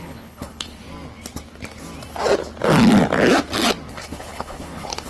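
Zipper of a small camera carry case being pulled open, a few short rasping pulls about two to three and a half seconds in.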